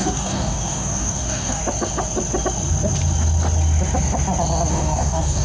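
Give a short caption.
Crickets chirping steadily over a continuous high insect trill. Backyard hens give a few soft clucks.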